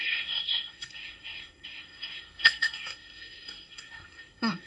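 Close-up chewing and mouth sounds of someone eating a mouthful of food with chopsticks. A sharp clink of chopsticks against the glass bowl a little past the middle is the loudest sound. A short vocal sound falling in pitch comes near the end.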